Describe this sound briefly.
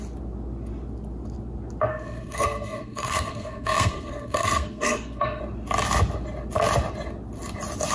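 Chef's knife dicing an onion on a wooden cutting board.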